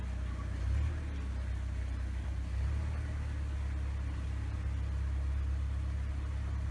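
Motor of a wooden canal tour boat running steadily under way, a low drone that swells briefly about a second in and again near three seconds.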